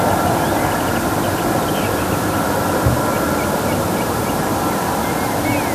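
Mil Mi-24P helicopter heard faint and far off, a steady drone with a thin whine from its twin turboshaft engines. A single soft thump comes about three seconds in.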